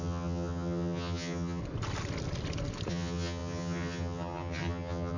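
A small engine running steadily with a fast low throb, and a few brief knocks or scrapes over it.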